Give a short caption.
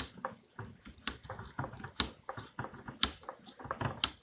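Safety wire pliers gripping and twist-tightening the wire stitches along a plywood boat hull's keel seam.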